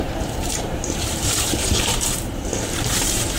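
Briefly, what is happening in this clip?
Hands kneading and squeezing raw meatball mixture in a stainless steel bowl: faint squishing with scattered small clicks.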